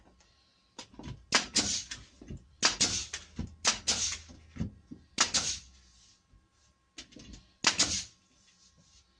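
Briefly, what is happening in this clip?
Nail gun firing pins through an MDF template into a pine board: about ten sharp shots, each a click with a short hiss after it, several in quick pairs.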